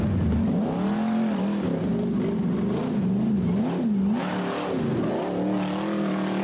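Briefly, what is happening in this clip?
Rock bouncer buggy engines revving hard in repeated surges, the pitch swinging up and down over and over as the buggies climb a muddy hill with their tyres throwing dirt.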